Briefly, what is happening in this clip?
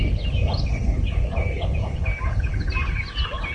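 Bushveld bird chorus: many birds chirping and whistling over one another, with a steady high trill that drops out and returns a few times.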